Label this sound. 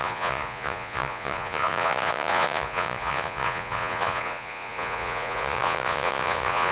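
hand mixer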